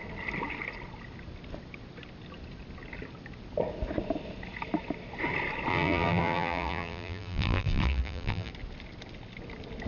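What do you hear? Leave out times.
Muffled water sound picked up by a camera in its waterproof housing underwater as a snorkeler swims: faint swishing and gurgling that swells now and then.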